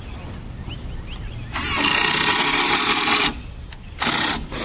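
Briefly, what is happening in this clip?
Power drill driving screws into the timber joists of a shed floor frame, running in about six separate bursts.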